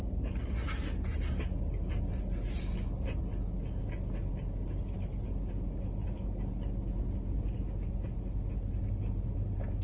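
Close-up eating sounds: chewing a pickle spear, with scattered small clicks and scrapes of a foam takeout container being handled, denser near the end, over a steady low hum inside a car.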